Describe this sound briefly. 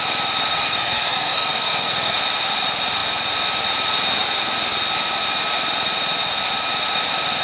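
Military helicopter hovering, its rotor and turbine running loud and steady.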